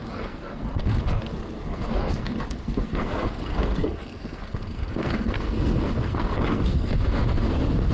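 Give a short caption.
Santa Cruz Nomad mountain bike descending a wet dirt singletrack: tyres rolling over mud and roots, with a steady run of knocks and rattles from the bike.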